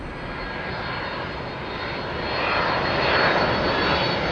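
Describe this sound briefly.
Boeing 767 freighter jet passing low on final approach with gear down.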